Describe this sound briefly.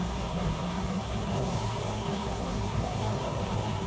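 Steady low mechanical rumble with a constant hum above it, unchanging, like machinery or ventilation running.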